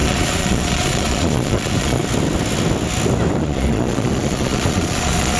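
Steady engine running as a hay baler is hauled away.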